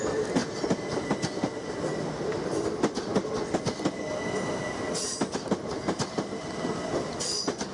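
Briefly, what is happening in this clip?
Class 377 Electrostar electric multiple unit running into the platform on a curve, growing louder as it draws alongside: wheels clicking over rail joints, with a high wheel squeal coming and going.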